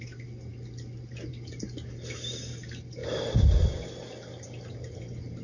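A man exhaling cigarette smoke: one loud breathy puff about three seconds in, lasting under a second, with a low rumble as the breath hits the microphone. Otherwise only a faint steady hum and a few light ticks.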